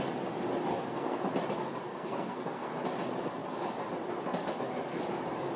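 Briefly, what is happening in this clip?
Yoro Railway electric train running at steady speed, heard from inside the rear of the car: a continuous rumble of wheels on rail with scattered short clicks from the track.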